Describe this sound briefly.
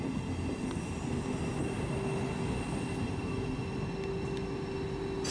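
Class 700 Thameslink electric multiple unit arriving and slowing at the platform, with a steady electric hum.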